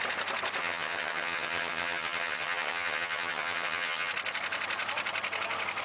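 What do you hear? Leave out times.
John Deere 4320's turbocharged six-cylinder diesel engine running steadily under load as the tractor pulls a plow, with some rise and fall in pitch in the later part.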